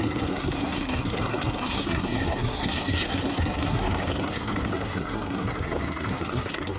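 Diesel tractor engine idling with a steady low rumble.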